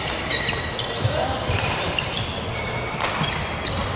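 Badminton rally: a few sharp hits of rackets on the shuttlecock, short squeaks of court shoes on the wooden floor, and voices chattering in the background.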